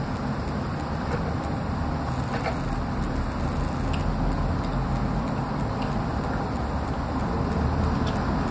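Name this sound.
background noise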